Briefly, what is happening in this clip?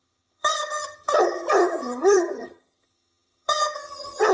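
A rubber chicken squeeze toy squawks in short flat-pitched honks, and a Newfoundland dog answers each round with falling, howl-like barks. The calls come in clusters, with a couple of brief silent pauses in between.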